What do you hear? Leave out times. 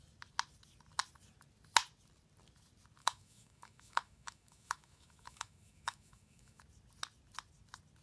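Screwdriver tips clicking and scraping against the small screws and plastic body of a Shimano spinning reel as they are worked loose. The clicks are sharp and irregular and come in clusters.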